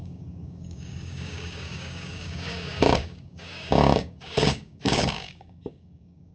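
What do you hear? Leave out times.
Ryobi cordless drill driving screws into a wooden planter box in two spells of short, loud runs.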